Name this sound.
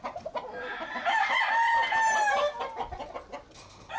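rooster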